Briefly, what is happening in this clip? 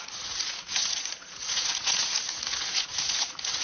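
A hand iron sliding back and forth over a sheet of baking parchment, the paper crinkling and rustling irregularly as it is pressed.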